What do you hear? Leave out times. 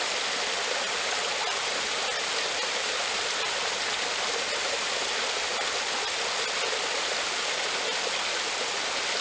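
Small waterfall on Duck Creek splashing steadily over stepped limestone ledges at low flow.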